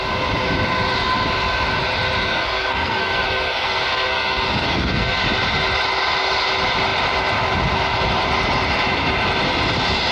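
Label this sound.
aircraft engine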